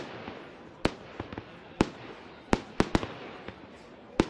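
Aerial firework shells bursting: about eight sharp bangs at irregular intervals, a few in quick pairs, each trailing off briefly.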